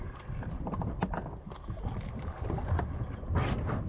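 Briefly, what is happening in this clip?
Scattered knocks and clatter on the deck of a fishing boat over a steady low rumble of wind and water.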